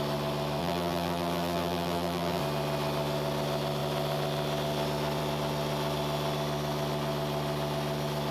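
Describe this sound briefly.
An engine running at a steady speed: a constant drone that holds one pitch throughout.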